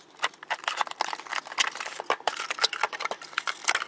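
Cardboard box and packaging being handled as a cordless circular saw is taken out: a busy run of rustles, scrapes and light knocks.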